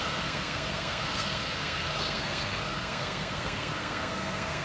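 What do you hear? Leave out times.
Level crossing warning bells sounding a steady tone while the barriers are down, over a low steady hum, with scattered bird chirps.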